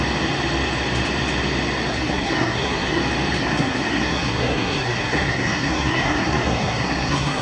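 Industrial sewing machine's electric motor running steadily, a constant even hum with a few faint ticks.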